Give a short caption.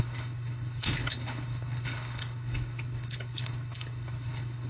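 A few small, sharp clicks and taps of a screwdriver prying plastic wiring-harness connectors off the fuel injectors of a VW TDI cylinder head.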